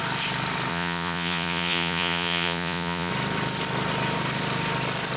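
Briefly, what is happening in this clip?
Gravely Commercial 12 two-wheel walk-behind tractor running steadily under load, its brush hog mower cutting into dense pricker brush without skipping a beat.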